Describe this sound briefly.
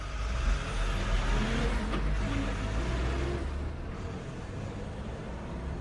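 Motor vehicle running with a deep rumble.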